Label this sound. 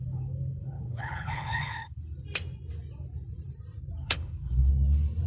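rooster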